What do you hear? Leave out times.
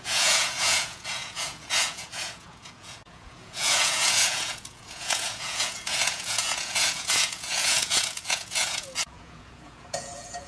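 Wire whisk stirring melted butter and water in a stainless steel bowl, clinking and scraping against the metal in several bursts. There are a couple of sharp knocks later on.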